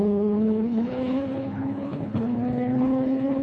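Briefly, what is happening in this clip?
Peugeot 306 Maxi kit car's high-revving 2.0-litre four-cylinder engine (PSA XU10J4RS) driven hard. Its pitch climbs steeply under acceleration, drops suddenly on quick sequential gearshifts and lifts.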